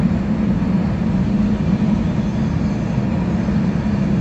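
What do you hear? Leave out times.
Container freight train rolling steadily across a masonry arch viaduct: a continuous, even rumble of the wagons passing, with no horn or other distinct events.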